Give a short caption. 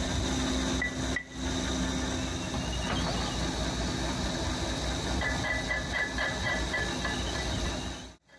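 A lathe-mounted grinding wheel grinding the face of a Fiat 480 tractor clutch plate: a steady hissing grind over a motor hum.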